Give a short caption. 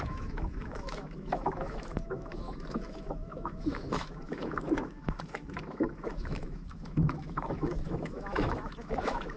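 Small waves lapping and slapping against the hull of a wooden outrigger canoe, with scattered small knocks and clicks.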